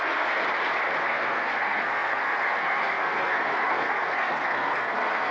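Large seated audience applauding steadily, many hands clapping together, starting right after a speech ends.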